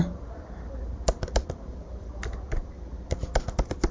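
Computer keyboard typing: a few faint, separate key clicks, coming closer together near the end as a word is typed.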